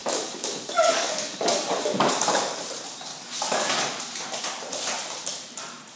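Salukis' paws scrabbling and thudding on a couch, then clattering across a hardwood floor as the dogs play and chase, dying away near the end.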